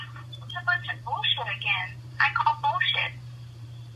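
A person's voice talking over a telephone line, thin and narrow in tone, for about three seconds, with a steady low hum underneath.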